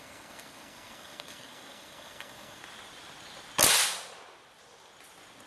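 A single sharp gunshot about four seconds in, with a short echo trailing off, over faint quiet forest background.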